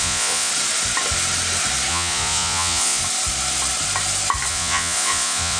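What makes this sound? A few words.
frying food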